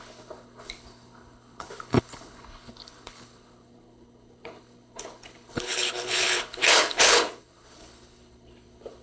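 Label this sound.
cordless screwdriver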